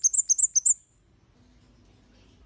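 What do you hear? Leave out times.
Red-headed flowerpecker (kemade kepala merah) singing.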